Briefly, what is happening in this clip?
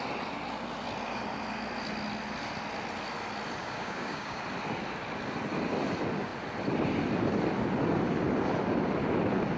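Boeing 737-500's CFM56 turbofan engines running at high power as the airliner moves along the runway.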